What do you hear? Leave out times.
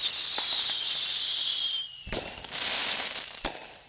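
Fireworks going off: a few sharp bangs.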